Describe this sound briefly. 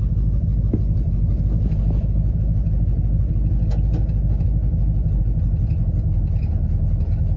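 1971 Ford highboy pickup's engine running, heard from inside the cab.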